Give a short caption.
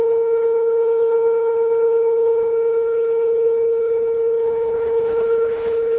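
Civil defense air-raid siren starting up.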